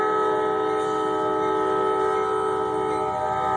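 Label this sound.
train horn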